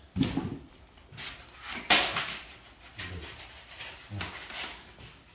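Handling noise from a small folding electric bike being assembled by hand: a few knocks and rattles of its parts, with one sharp clack about two seconds in the loudest.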